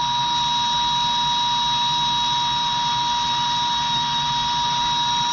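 DeWalt 20V XR cordless drill running flat out at one steady pitch, driving a step bit through the thin sheet-metal side wall of a pickup bed. The step bit is pretty dull.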